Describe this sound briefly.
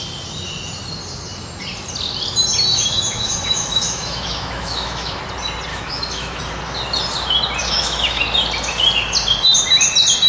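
Songbirds chirping and trilling, many rapid trills overlapping, over a steady low outdoor hum.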